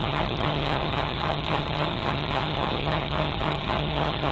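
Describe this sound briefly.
GWR 5700 class pannier tank steam locomotive heard from its footplate while working up a 1 in 37 gradient: the exhaust beats evenly over a constant loud rumble in the cab.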